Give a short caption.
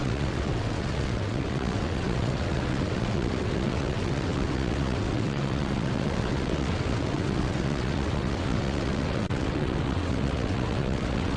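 Steady drone of a Sonex light aircraft's propeller engine in cruise flight, heard from a camera mounted outside on the airframe. Heavy rushing wind on the microphone runs through it.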